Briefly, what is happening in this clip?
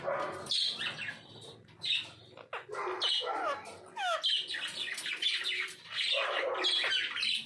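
Parakeets chirping and squawking: many short, quick calls, some sliding in pitch, almost without pause.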